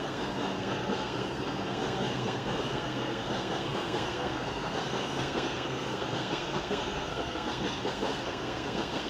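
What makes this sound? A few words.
subway train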